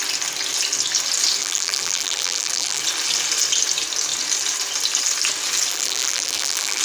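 Batter-coated ripe plantain slices deep-frying in hot coconut oil: a steady, dense crackling sizzle with many small pops.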